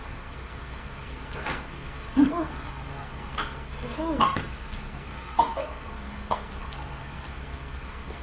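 Eating at a table: scattered short clicks and taps of chopsticks and a fork against a plate, about half a dozen, with two brief murmured voice sounds near the middle.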